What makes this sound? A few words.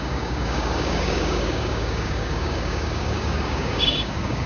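bus engine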